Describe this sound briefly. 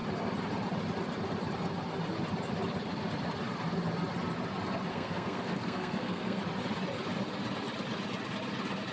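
John Deere 5075E tractor-mounted combine harvester running close by, its diesel engine and harvesting machinery making a loud, steady mechanical noise.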